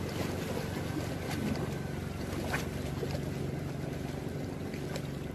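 Seashore ambience on a rocky shore: wind on the microphone and small waves washing against the rocks, with a faint steady low hum underneath and a few faint clicks.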